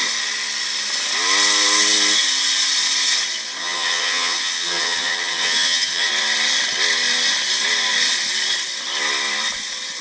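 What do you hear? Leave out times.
1955 Maico two-stroke single-cylinder motocross engine racing, heard from a camera on the bike: the engine note climbs and drops again and again as the rider accelerates, shifts and backs off through the corners, over wind and dirt noise.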